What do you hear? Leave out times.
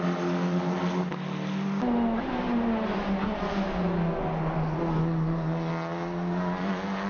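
Race car engines at high revs, the engine note climbing steadily and dropping back with each gear change, over and over.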